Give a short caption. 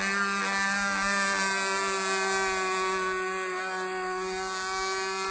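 Super Chipmunk RC model airplane's motor droning in flight, a buzzing, pitched hum.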